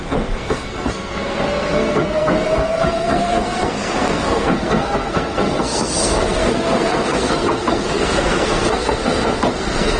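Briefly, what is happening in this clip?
Kintetsu 80000 series Hinotori electric train pulling out and gathering speed past the platform. Its traction motors give a whine that rises in pitch, and its wheels click over the rail joints.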